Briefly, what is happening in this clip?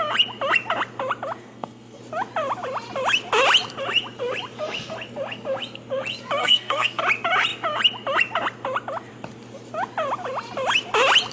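Otters squeaking: rapid runs of short, high chirps and squeals, broken by a few brief pauses.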